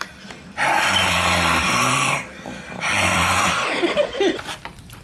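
A man snoring loudly twice, each a long rasping breath with a low buzz, the first about one and a half seconds long and the second about a second.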